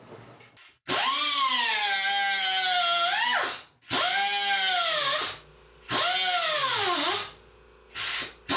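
Cordless power drill cutting into the sheet-metal top of a cabinet, run in four short trigger bursts with a fifth starting near the end. Each time the motor whines up quickly, then its pitch sags and wavers as the bit bites into the metal.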